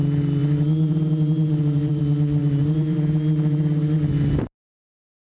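Quadcopter's electric motors and propellers humming steadily as it hovers, heard from a camera mounted on its frame, the pitch wavering slightly. The sound cuts off abruptly near the end into silence.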